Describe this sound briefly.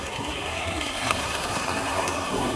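Tampa Bay Buccaneers-themed model train rolling past close by: a steady rumble and clatter of its wheels on the track and its running gear, growing louder as it comes near.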